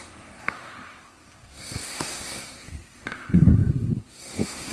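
Heavy breathing close to the microphone, a hissy breath about every two and a half seconds. In the second half, loud low rumbling thumps of wind buffeting the microphone.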